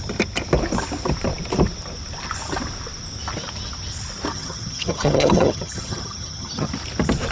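A largemouth bass being netted and lifted aboard a plastic pedal fishing kayak: water splashing and the landing net and gear knocking against the hull, with a louder burst of noise about five seconds in.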